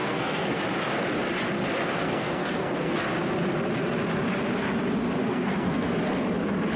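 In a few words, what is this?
jet aircraft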